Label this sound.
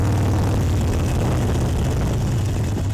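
motorcycle engine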